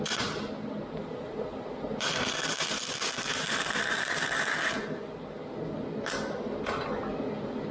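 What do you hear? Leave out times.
Stick welder's arc crackling and hissing on steel in short runs.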